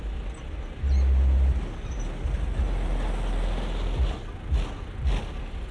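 Engines of classic American custom cars rumbling low as they roll slowly past in a line. A stronger low rumble swells for about a second, half a second in, and a few short sharp knocks come near the end.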